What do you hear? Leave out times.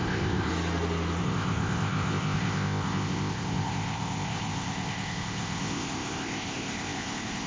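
Kubota BX2230 compact tractor's three-cylinder diesel engine running steadily.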